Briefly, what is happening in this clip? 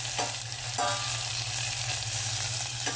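Sliced onions frying in a stainless steel saucepan with a steady sizzle.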